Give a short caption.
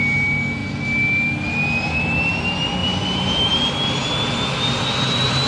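UH-1 'Huey'-type helicopter's turbine engine spooling up on the ground.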